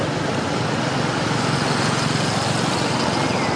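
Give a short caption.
Steady outdoor background noise like distant road traffic, with a few short falling chirps over it.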